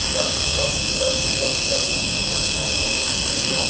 介達國小, Zhengxing, Jinfeng Township - Night school
Night school, Dog barking, Frog croak, Bugs, traffic sound
Zoom H2n MS+XY